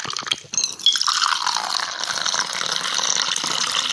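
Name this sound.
pouring liquid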